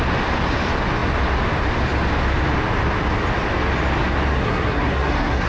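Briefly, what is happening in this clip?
Steady city road-traffic noise: a continuous rumble of cars on a multi-lane road, with no distinct events.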